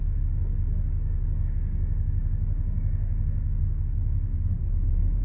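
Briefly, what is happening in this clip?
Double-decker bus engine heard from inside the upper deck.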